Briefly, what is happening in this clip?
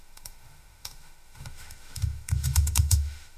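Typing on a computer keyboard: keys clicking in short, irregular runs with pauses between, including presses of the backspace key.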